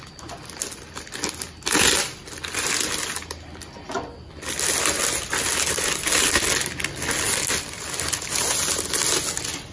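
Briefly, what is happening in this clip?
A plastic courier mailer and bubble wrap being handled and opened: irregular crinkling and rustling.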